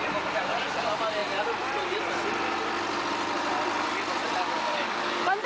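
Engine of an old, run-down bus running steadily, heard from inside the cabin, with a steady hum and people talking faintly over it.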